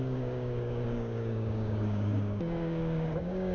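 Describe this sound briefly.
Kawasaki ZX-10R inline-four superbike with an SC-Project exhaust running loudly.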